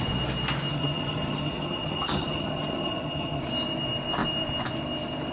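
Doorbell held down, ringing one unbroken, steady, high tone, with a few faint clicks along the way.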